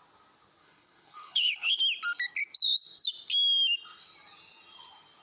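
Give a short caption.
Oriental magpie-robin (kacer) singing vigorously.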